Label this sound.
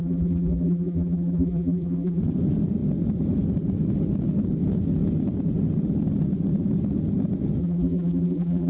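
airliner engine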